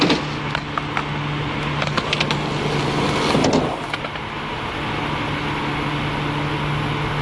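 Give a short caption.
Skateboard being ridden at a concrete skatepark during frontside noseslide attempts: wheels rolling, sharp clacks of the board popping and landing about a dozen times, and longer scraping stretches as the deck slides. A steady low machine hum runs underneath throughout.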